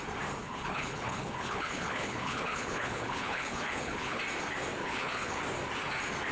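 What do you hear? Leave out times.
Automatic paper cup making machine running, a fast, steady rhythmic mechanical clatter.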